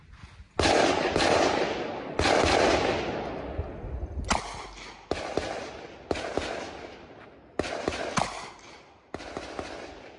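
A string of revolver shots of .45 Colt from a Taurus Raging Hunter .460 S&W revolver, fired about a second or so apart. Each shot is followed by a long echoing decay, and a few shorter, sharper cracks fall in between.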